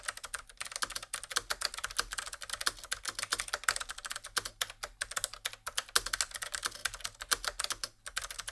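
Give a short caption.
Fast typing on a Hottek 1KB101 mechanical keyboard with HTK switches.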